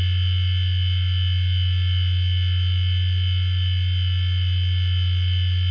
Sound effects > Objects / House appliances
hd-on
A broken hard disk spinning powered on.